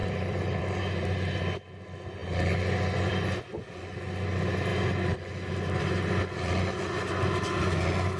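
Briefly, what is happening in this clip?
Case tractor engine and a large square baler running steadily as the rig comes close and passes, baling straw from a windrow, with a few brief dips in level.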